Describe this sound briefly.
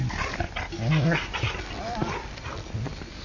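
A large flock of sheep bleating, many calls overlapping at different pitches through the whole stretch, over a constant scatter of small clinks and knocks.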